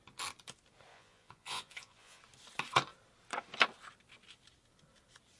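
Paper handling while cardstock squares are stuck onto a scrapbook page: a few short rustles and taps as the pieces are moved and pressed into place.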